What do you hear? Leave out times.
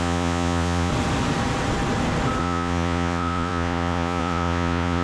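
Steady mechanical hum with several fixed tones, unchanging in pitch and level.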